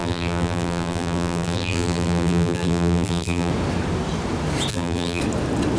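A small bird chirping over and over, short falling chirps every second or two, with a few light clicks and a low steady hum underneath.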